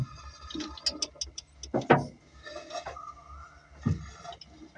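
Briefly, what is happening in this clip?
Hand tools knocking and clinking on the rocker arms of a Cummins NT855 diesel engine during tappet (valve lash) adjustment.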